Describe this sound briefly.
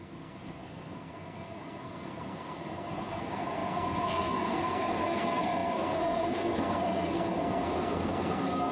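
Melbourne Metro electric suburban train passing overhead on a concrete viaduct: wheels clattering over the rail joints, with steady whining tones.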